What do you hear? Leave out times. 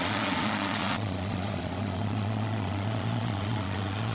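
Heavy diesel engines of mining machines running steadily as they drive past.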